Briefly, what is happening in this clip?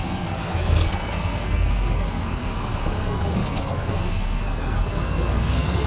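Road vehicle in motion, heard from inside: a steady low engine and tyre rumble.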